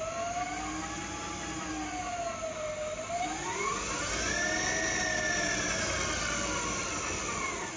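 Electric drive motor of a converted classic Austin Mini whining as it spins the front hub and brake disc clear of the ground. The whine rises in pitch, dips about three seconds in, climbs higher, then falls away near the end, with a steady high-pitched tone above it.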